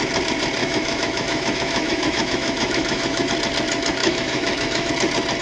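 Domestic electric sewing machine running at a steady speed, stitching a seam in fabric: a rapid, even patter of needle strokes over a steady motor whine.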